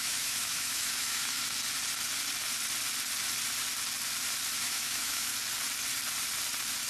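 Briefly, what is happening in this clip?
Freshly added wet spinach sizzling in hot oil in a frying pan with onions and nuts.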